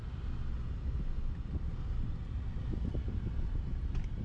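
Low, steady rumble of a pickup truck rolling slowly at low speed, heard from inside the cab, with some wind buffeting the microphone.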